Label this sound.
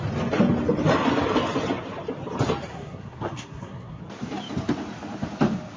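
engine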